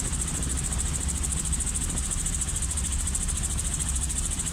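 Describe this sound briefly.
Small piston-engined helicopter running steadily: a constant low engine and rotor drone with a steady high-pitched hiss on top.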